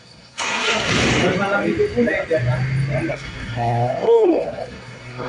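Indistinct voices of several people talking in the background, with a short burst of noise about half a second in and a low steady hum in the middle.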